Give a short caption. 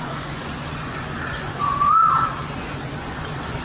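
Western crowned pigeon calling.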